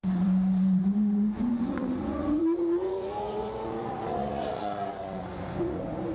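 Lamborghini Aventador's V12 engine accelerating past, starting abruptly under half a second in. Its pitch climbs steadily for a few seconds, falls back about five and a half seconds in, then holds steady.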